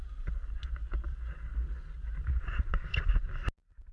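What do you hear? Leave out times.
Low rumble of wind buffeting a GoPro action camera's microphone, with scattered sharp clicks.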